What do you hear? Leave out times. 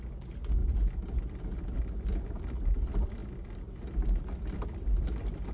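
Jeep Wrangler driving along a gravel road: a steady low rumble of engine and tyres that swells and dips, with a few scattered knocks and rattles.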